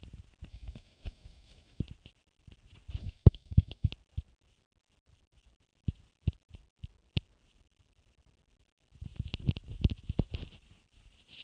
This sound was made by tapping the hydrophone microphone underwater while we recorded it via a Sound Mixer 633
loud, hydrophone